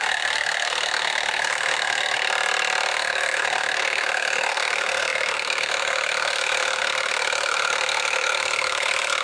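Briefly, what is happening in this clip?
Cordless drill running steadily under load as it drives the gearbox of a Forstreich TR30AQ mechanical felling wedge, jacking a back-leaning spruce over.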